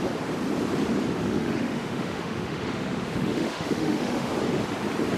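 Ocean surf breaking on the beach, mixed with strong wind buffeting the microphone: a steady, dense rushing noise.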